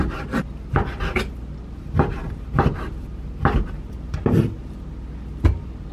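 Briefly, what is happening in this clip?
Kitchen knife cutting raw chicken breast into large chunks on a wooden cutting board.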